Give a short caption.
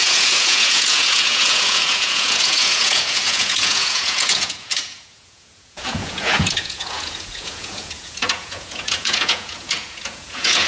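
Die-cast Hot Wheels cars rolling down the plastic ramps of a toy garage playset.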